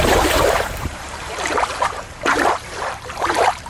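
Water lapping and sloshing in irregular surges.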